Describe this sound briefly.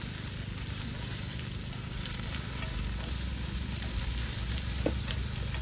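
Meat sizzling in a frying pan on a portable gas stove, a steady hiss throughout, with a few light clicks as it is turned with tongs.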